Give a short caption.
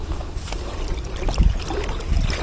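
Shallow river water splashing and sloshing as a small hooked brown trout is drawn in toward a landing net.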